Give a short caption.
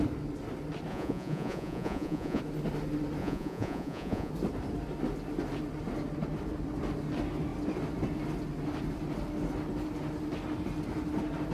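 1896 Brownell streetcar rolling along its track: a steady hum with a constant tone underneath, and frequent irregular clicks and clacks of the wheels over the rails.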